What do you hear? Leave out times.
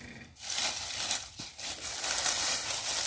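Dry plant stalks crackling and rustling under rubber boots as someone steps along a pile of them.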